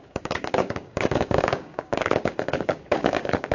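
Firecrackers going off on the ground in rapid strings of sharp cracks, two long runs with a brief lull about halfway.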